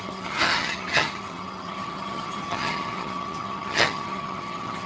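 A handful of brief scuffs or swishes at irregular intervals, about five in all, over a steady electrical hum.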